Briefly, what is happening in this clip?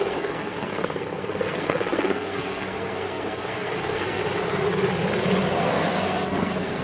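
Jet noise from a single-engine Saab JAS 39 Gripen fighter in flight: a steady rushing rumble.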